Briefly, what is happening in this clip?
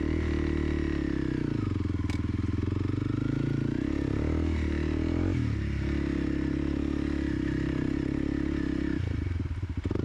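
Off-road motorcycle engine running under load on a dirt track.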